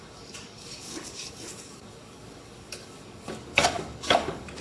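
A plastic meat chopper knocking and scraping against a nonstick skillet as it breaks up raw ground beef. There are four sharp knocks over the last second and a half, after a faint steady hiss.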